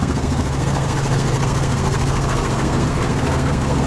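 Helicopter in flight, its rotor and engine running steadily with a rapid blade beat, heard from inside the open-sided cabin.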